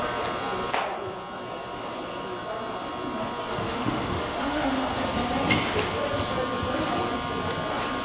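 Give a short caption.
Indistinct voices in a large, echoing indoor hall.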